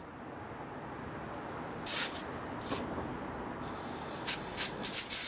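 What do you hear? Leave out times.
Air hissing out of a large 12.00-16 truck tire's valve stem as the tire is deflated.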